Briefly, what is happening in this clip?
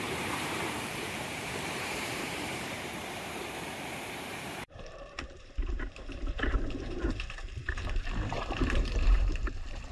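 Seawater washing through a rocky tide pool, a steady hiss that slowly swells.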